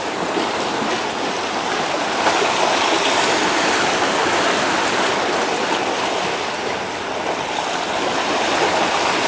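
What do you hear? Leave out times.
Waves washing on the shore.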